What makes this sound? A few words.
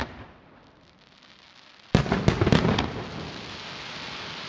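fireworks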